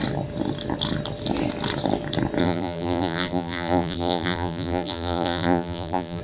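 Tabby cat eating food off the floor: faint, irregular chewing and licking clicks.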